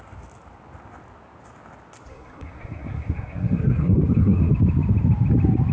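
Wind rumbling on the microphone, loud from about two and a half seconds in. Behind it a faint siren wails, its pitch falling slowly and then turning to rise at the end.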